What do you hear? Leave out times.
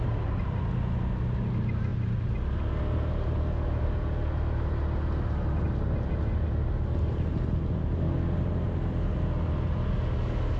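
Honda Click 125i scooter's single-cylinder four-stroke engine running steadily under way, with wind and tyre noise on a wet road.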